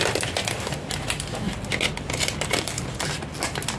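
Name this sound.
plastic film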